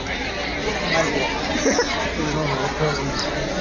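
Indistinct chatter of several people's voices in the background, with no one voice standing out.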